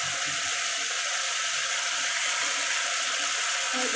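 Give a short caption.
Onion-and-spice masala sizzling steadily in hot oil in an iron karahi, being fried down until the oil separates.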